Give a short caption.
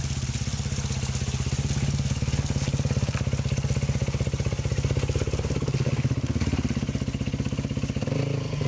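Yamaha enduro motorcycle engine running at low revs, the throttle opened and eased over and over as the bike creeps down a steep slope.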